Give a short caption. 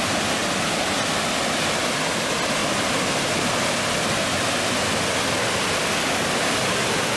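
Small waterfall and its lower cascade pouring steadily over rocks.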